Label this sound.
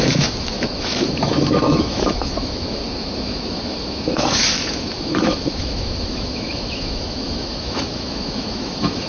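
pick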